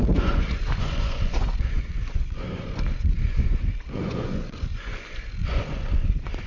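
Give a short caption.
Mountain bike rolling slowly up loose gravel and rock, the tyres crunching with many scattered clicks of stones. Wind rumbles on the microphone throughout.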